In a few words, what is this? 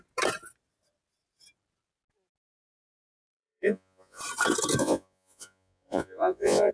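bricks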